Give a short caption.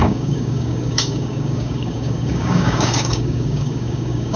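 Kitchen handling sounds.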